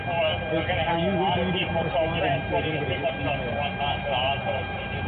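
Indistinct voices talking in the background, no words clear, with a faint steady whine underneath.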